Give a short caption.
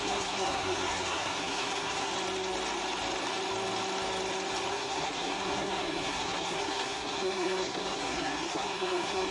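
Electric drink blender running steadily at one speed, blending an iced drink in its jug.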